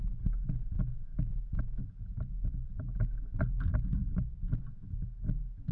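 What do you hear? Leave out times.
Mahimahi thrashing on and against a plastic fishing kayak as it is landed.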